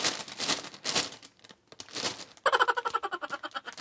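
Plastic vegetable bags crinkling and rustling as sliced onions and carrots are shaken out of them into a pot of water, with a faster, even crackling in the last second or so.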